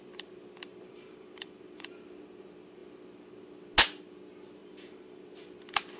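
Heckler & Koch P30L pistol with a GG trigger job being dry-fired: several faint clicks of the trigger mechanism, then two sharp snaps of the hammer falling about two seconds apart, the first the louder.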